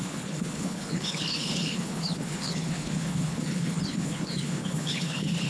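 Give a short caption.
Songbirds singing.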